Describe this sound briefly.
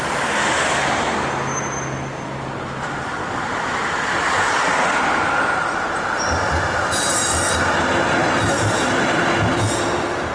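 A street tram's steel wheels running on rails amid road traffic.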